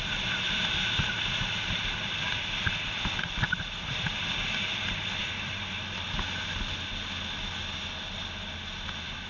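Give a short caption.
Motorcycle running at road speed with heavy wind and road noise.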